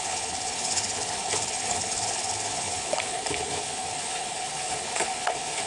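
A mouse moving about a tarantula enclosure on coco-fibre substrate, with a few sharp clicks and taps; the loudest comes near the end. Under it runs a faint steady hiss with a thin high hum.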